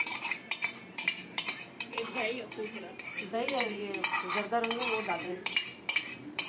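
A metal spoon scraping and tapping a small steel bowl against an aluminium cooking pot, in quick repeated clinks about three a second.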